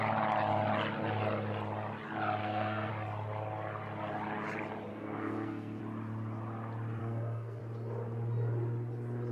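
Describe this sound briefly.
Extra 330 aerobatic plane's six-cylinder engine and propeller in flight through aerobatic figures.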